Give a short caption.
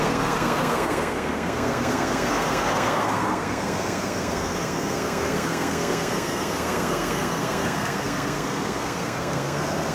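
Road traffic: cars, a van and a motor scooter passing close by, engines running over steady tyre and road noise.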